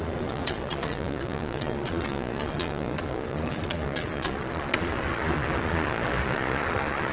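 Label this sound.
spatula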